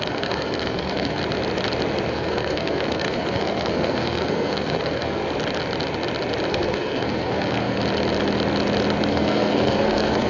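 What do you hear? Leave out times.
Motorcycle on the move, recorded from a camera mounted on the bike: the Buell 1125R's V-twin engine runs at a steady cruise under constant wind and tyre noise.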